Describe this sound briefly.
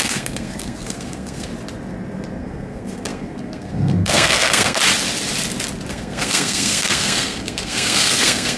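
Plastic shrink-wrap being torn and peeled off a new MacBook Pro box, crinkling and crackling. There are a few short snaps first.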